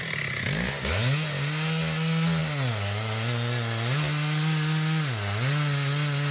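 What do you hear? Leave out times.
Two-stroke chainsaw running and cutting into a log.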